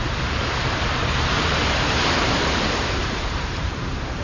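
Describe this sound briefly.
Ocean waves washing onto the shore.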